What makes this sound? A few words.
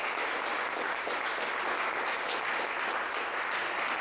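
audience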